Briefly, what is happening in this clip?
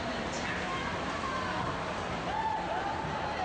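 Swim-meet spectators in an indoor pool hall shouting and cheering a race, a steady dense wash of many voices with a few long drawn-out shouts.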